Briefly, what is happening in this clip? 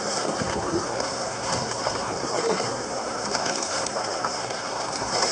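Sea water sloshing and splashing around a sea kayak's hull in choppy water, with waves breaking white against rocks; a steady rushing noise without pauses.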